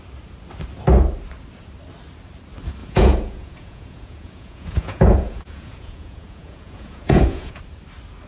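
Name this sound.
dartboard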